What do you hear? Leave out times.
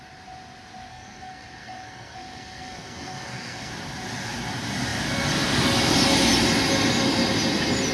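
Container freight train hauled by a JR Freight EF510 electric locomotive passing close at speed.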